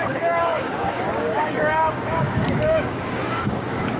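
Girls' voices calling and shouting on the field during play: a run of short, high-pitched calls, too distant to make out as words.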